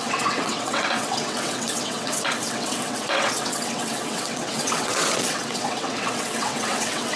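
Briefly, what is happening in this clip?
Soft, wet, sticky clicks from homemade gelatin gummy bears being pried out of a silicone mold and chewed, a few scattered ticks.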